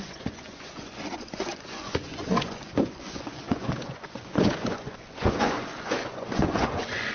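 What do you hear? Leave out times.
Irregular clattering and clinking of hard objects, with many sharp knocks over a busy noisy din.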